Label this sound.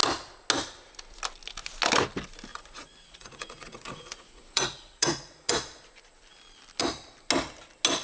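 hand saw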